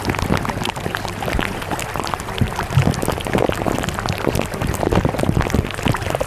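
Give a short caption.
Rain pattering: a steady hiss with a dense, irregular crackle of drop hits, a few louder ones standing out.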